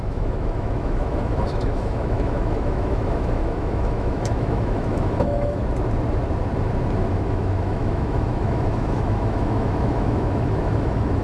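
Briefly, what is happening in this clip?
Flight-deck noise of a CRJ900 taking off.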